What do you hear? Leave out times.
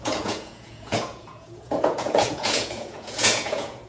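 Rummaging through a kitchen drawer: its contents clatter and shift in a run of short knocks and rattles.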